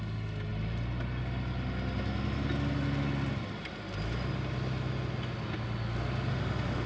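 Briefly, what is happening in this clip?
Fiat 1380 DT tractor's diesel engine working a reversible plough in wet ground.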